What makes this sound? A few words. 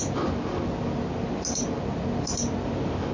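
computer mouse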